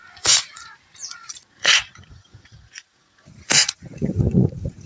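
Air rifle firing three sharp shots, spaced about a second and a half to two seconds apart.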